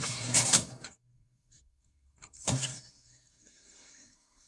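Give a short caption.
Lid of a Technics SL-MC7 CD changer being lifted open.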